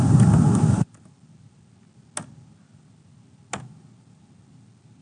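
Computer keyboard keys clicking over a steady hiss that cuts off suddenly about a second in. After that, two single sharp key clicks about a second and a half apart in near silence.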